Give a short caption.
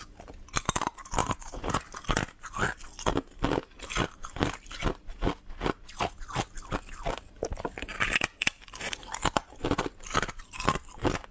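Hard frozen ice being bitten and chewed, a rapid string of sharp crunches and cracks, with pieces of ice snapping as they are broken off.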